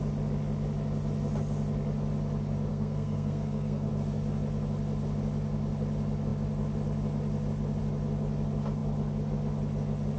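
Small airbrush compressor running with a steady hum, with a constant hiss of air.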